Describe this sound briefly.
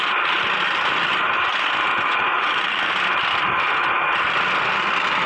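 Scroll saw running steadily, its fine reciprocating blade cutting fretwork in a wooden plate.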